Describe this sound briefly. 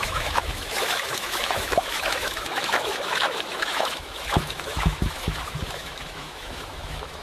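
Water splashing and sloshing as someone wades through a shallow, rocky river, legs and hands churning the water.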